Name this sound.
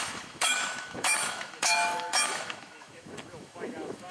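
gunshots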